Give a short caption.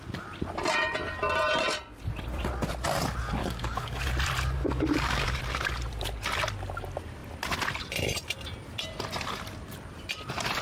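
Irregular sharp clinks and knocks of hard objects being handled, about a dozen or more, spaced unevenly.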